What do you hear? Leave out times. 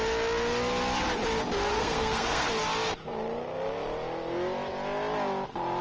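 Burnout cars on a skid pad.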